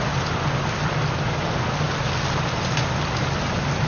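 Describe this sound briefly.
Whole chickens deep-frying in a commercial fryer: the hot oil bubbles and crackles steadily, like rain, over a steady low hum.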